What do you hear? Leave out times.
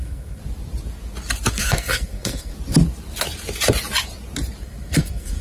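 Tarot cards being drawn from the deck and laid down one at a time on the table: faint, scattered taps and slides of card stock.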